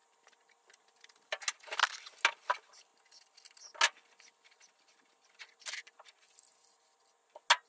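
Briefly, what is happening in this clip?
Irregular crackles, rustles and sharp clicks of foil-faced insulation sheets and foam being handled and pressed up against a car roof, with a faint steady hum underneath.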